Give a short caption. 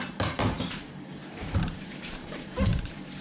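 Large kitchen knife cutting a watermelon on a plastic cutting board.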